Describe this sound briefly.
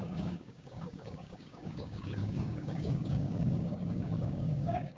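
A motor vehicle's engine rumbling nearby.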